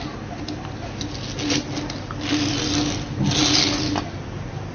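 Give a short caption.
Plastic toy vehicles being rolled and set down on a tiled floor: repeated short scraping rolls of small plastic wheels, with sharp clicks as the toys touch down or knock together.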